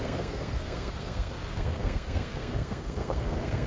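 Gusty wind buffeting the microphone over a steady rushing noise, with no distinct events.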